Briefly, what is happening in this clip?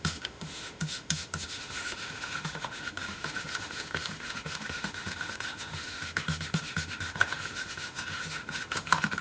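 A metal palette knife stirring and scraping thick paint around the inside of a plastic cup: a continuous rapid scratching.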